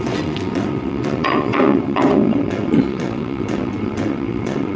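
Steel parts clanking as they are handled: four sharp, slightly ringing knocks between about a second and a half and three seconds in, over a steady low hum in the workshop.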